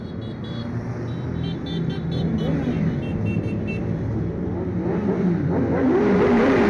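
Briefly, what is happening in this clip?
A string of motorcycles riding past one after another, each engine note rising as it comes close and falling away as it passes.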